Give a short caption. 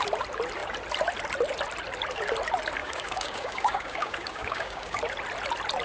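Steady trickling and gurgling of running liquid, with fine crackles throughout and no pauses.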